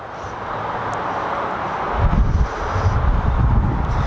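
Wind buffeting the microphone over a steady background hiss, turning into a heavy, uneven low rumble about halfway through.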